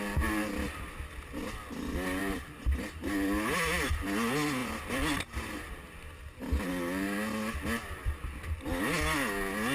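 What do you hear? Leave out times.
2005 Yamaha YZ125's 125 cc single-cylinder two-stroke engine being ridden hard on a tight trail. The pitch rises and falls constantly as the throttle is blipped on and off between turns, with frequent low thumps over the rough ground.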